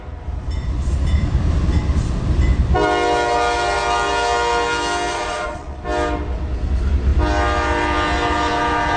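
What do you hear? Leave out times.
Diesel freight train horn sounding a series of blasts, some long and some short, each with several steady tones sounding together. Under the horn, the passing locomotives and freight cars keep up a steady low rumble with rail clatter.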